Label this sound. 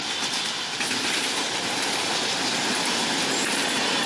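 train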